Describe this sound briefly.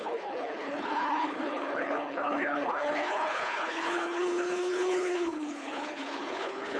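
Historic Formula One car engines running at high revs, their pitch rising and falling as the cars accelerate, lift and pass.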